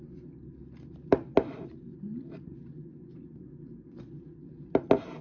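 A ceramic plate knocking on a desk as it is handled and set down: two sharp knocks a little over a second in and three more near the end. A steady low hum lies under them.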